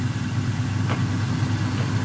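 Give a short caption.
KiHa 28 and KiHa 52 diesel railcars' DMH17 engines pulling away from a station.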